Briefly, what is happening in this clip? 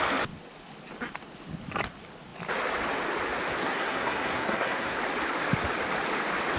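Shallow river water running over stones, a steady rushing.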